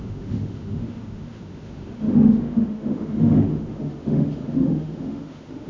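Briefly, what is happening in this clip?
Thunder rumbling in a rolling series over steady rain.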